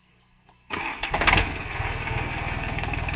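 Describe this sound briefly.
A rooster crows.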